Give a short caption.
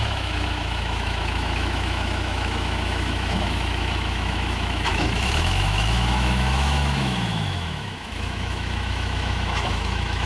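Farm tractor engine working under load as its front loader pushes over brush and small trees.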